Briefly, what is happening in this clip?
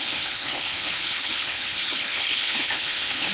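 Chopped onion and tomato sizzling steadily in hot oil in a kadhai as they fry in a tadka of cumin and curry leaves.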